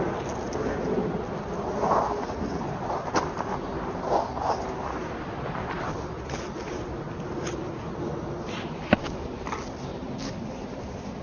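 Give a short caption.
A long-handled digging tool being pushed into and levered through garden soil to loosen a dahlia tuber clump: faint, scattered crunches and scrapes of soil.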